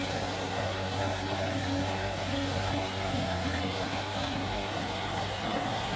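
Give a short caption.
Bobcat S150 skid steer's Kubota V2203 four-cylinder diesel engine running steadily, its tone stepping up and down several times.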